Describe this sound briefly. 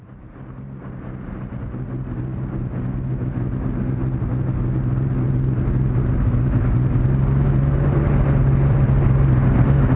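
Motorboat engine running steadily, with wind and water rush.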